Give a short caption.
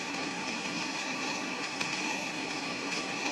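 Sugar syrup pouring in a steady thin stream from a stainless steel pot through a plastic funnel into a glass jar of lemon-zest spirit, over a steady background hum.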